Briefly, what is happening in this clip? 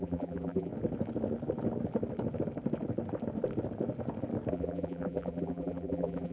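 Liquid bubbling continuously: a dense, unbroken stream of light bubble pops, mostly low in pitch and steady throughout.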